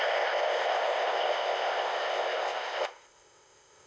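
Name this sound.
scanner radio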